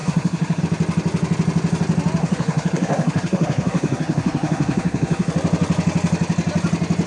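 Motorized outrigger boat's engine running steadily with a rapid, even pulse.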